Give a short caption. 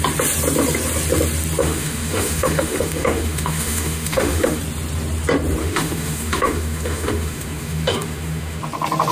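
Wooden spatula stirring and clicking against a stainless steel pot of browning beef and vegetables dusted with flour, with frying sizzle underneath.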